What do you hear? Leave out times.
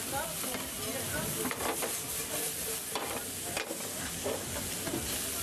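Chicken sizzling in a non-stick wok on a gas burner as chopped onion, carrot and pepper are tipped in and stir-fried with a plastic spatula. The frying runs on as a steady hiss, broken by a few sharp clicks of the spatula against the wok.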